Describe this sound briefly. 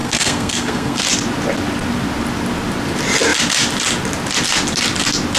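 A 3x3 Rubik's cube being turned fast by hand.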